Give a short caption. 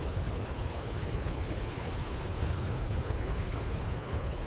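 Wind buffeting the microphone, a steady low rumble over a constant outdoor hiss.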